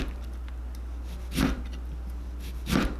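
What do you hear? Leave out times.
Chef's knife slicing whole lemons into rounds on a plastic cutting board: about a dozen irregular sharp knocks as the blade meets the board, with short sawing strokes between. A low steady hum runs underneath.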